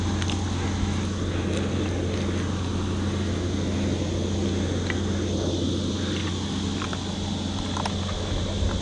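Chainsaw engine idling steadily, a low even hum, with a few light clicks and knocks over it.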